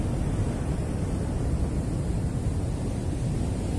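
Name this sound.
ocean surf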